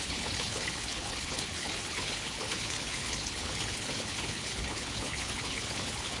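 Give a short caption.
Steady rain falling on garden plants and a wet paved path, an even hiss with scattered sharp drop ticks.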